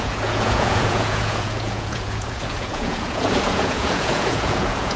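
Sea surf washing against rocks, with wind buffeting the microphone. A low steady hum runs under it and stops about two and a half seconds in.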